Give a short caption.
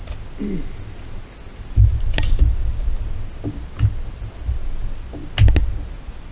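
AR-15 rifle being handled on a wooden shooting bench.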